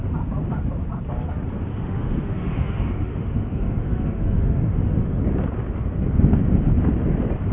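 Honda XRE 300 motorcycle's single-cylinder engine running at low speed, with wind rumbling on the microphone. The sound swells a little about six seconds in.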